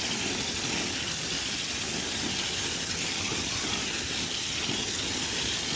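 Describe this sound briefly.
Water running full force from an outdoor hose spigot onto a plastic mini split air filter and splashing onto the grass, as the filter is rinsed clean from its back side: a steady hiss.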